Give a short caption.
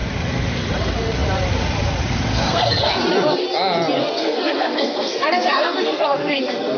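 Several people talking over one another in an agitated babble of overlapping voices.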